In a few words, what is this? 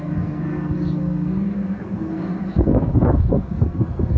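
jet ski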